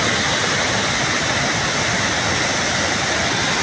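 Muddy floodwater pouring over the broken edge of a washed-out road and churning over rocks below: a steady, unbroken rush of water.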